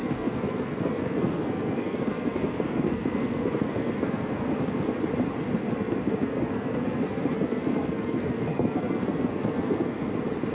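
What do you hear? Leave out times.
Steady tyre and engine noise of a car cruising at freeway speed, heard inside the cabin: an even low noise that holds at one level throughout.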